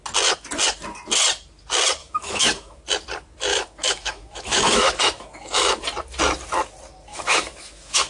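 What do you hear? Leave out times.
Dense, irregular rasping and rubbing scratches in quick runs with short gaps, from a hand rummaging in a dry fibre nest and handling a young striped squirrel in a wire cage.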